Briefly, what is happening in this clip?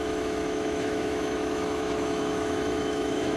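Pressure washer running steadily while its spray is worked across wooden fence boards, a constant motor-and-pump hum with a hiss of water.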